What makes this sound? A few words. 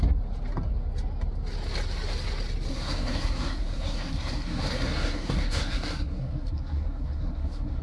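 plastic bag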